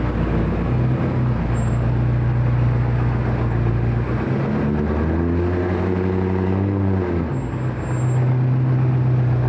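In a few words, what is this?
car engine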